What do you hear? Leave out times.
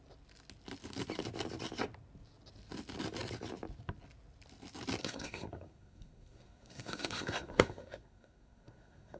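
Kitchen knife slicing through crisp romaine lettuce on a wooden cutting board.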